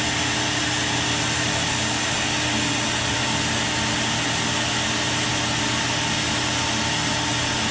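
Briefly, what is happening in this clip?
A CNC router's spindle running at a steady speed with a steady whine, joined by a steady rushing noise, while a tiny 1/16-inch bit makes a very shallow engraving pass in wood.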